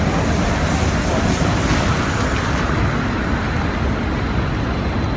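Busy city street ambience: a steady wash of traffic noise with a low rumble.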